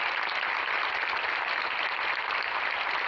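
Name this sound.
applause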